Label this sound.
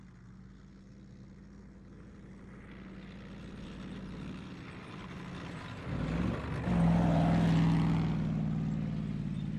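bulldozer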